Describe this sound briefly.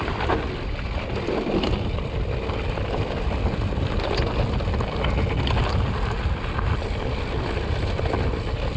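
Wind buffeting the camera microphone of a mountain bike ridden at speed on a dirt trail, a steady rumbling rush with a few brief knocks from the bike over bumps.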